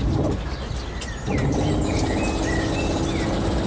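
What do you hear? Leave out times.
Camper's water pump running with water flowing from the tap.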